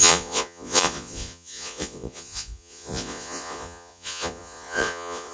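Door lock and latch of a mountain bivouac hut being worked: a few sharp clicks and clacks, then a longer rattling scrape as the door is opened.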